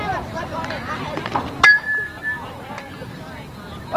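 Aluminium softball bat striking the ball: one sharp ping about two seconds in that rings briefly on a single high tone, over background voices.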